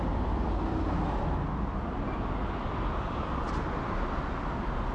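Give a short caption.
Steady city road traffic: the continuous noise of cars and other vehicles running and passing close by.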